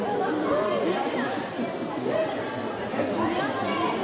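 Indistinct chatter of many overlapping voices in a large gymnasium hall.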